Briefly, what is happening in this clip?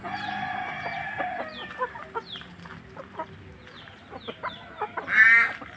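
Game chickens in a yard calling.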